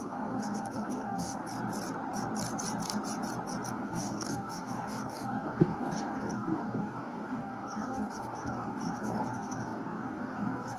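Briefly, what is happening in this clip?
Paintbrush bristles scratching and rubbing over the popsicle-stick slats of a miniature wooden pallet as a wash is brushed on, in runs of quick strokes.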